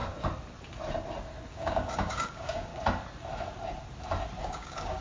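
Utensil clinking and scraping against a dish as canned wet cat food is stirred into dry food: irregular light clicks and knocks with bursts of scraping.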